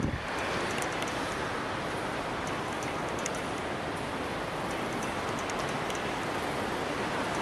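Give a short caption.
Steady noise of a large, busy airport terminal hall.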